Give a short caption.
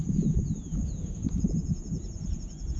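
Insects trilling steadily at a high pitch.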